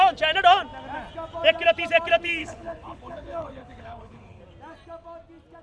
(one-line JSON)
{"title": "Main Bazar Rd, Aram Bagh, Ratan Lal Market, Kaseru Walan, Paharganj, New Delhi, Delhi, Inde - New Deli - Pahar Ganj - le vendeur de Litchees", "date": "2008-05-23 17:00:00", "description": "New Deli - Pahar Ganj - le vendeur de Litchees", "latitude": "28.64", "longitude": "77.22", "altitude": "218", "timezone": "Asia/Kolkata"}